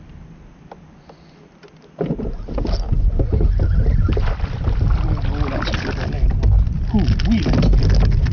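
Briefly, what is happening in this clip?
Low rumble of wind and handling noise around a kayak, with scattered light knocks.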